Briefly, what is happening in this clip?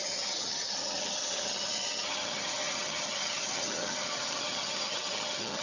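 Vacuum cleaner (hoover) switched on.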